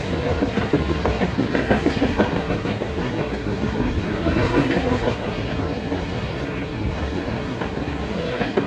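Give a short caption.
A freight train's tank cars roll steadily past at close range: a continuous rumble of steel wheels on rail, with the wheels clacking over the rail joints throughout.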